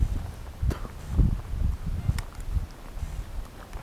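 Low, irregular rumbling and knocking on the camera microphone as the camera is moved, with two sharp clicks about one second and a little over two seconds in.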